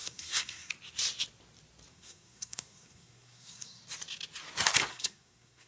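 Paper rustling as a spiral-bound sketchbook's page is handled and turned: a few brief rustles, then a louder one about four and a half seconds in as the page turns over.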